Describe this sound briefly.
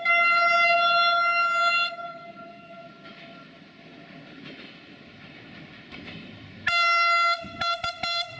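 Siemens Desiro diesel multiple unit sounding its horn.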